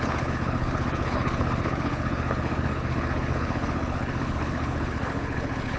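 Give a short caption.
Yamaha Tracer 7's 689 cc parallel-twin engine running at steady revs while the motorcycle is ridden along, heard from the rider's position.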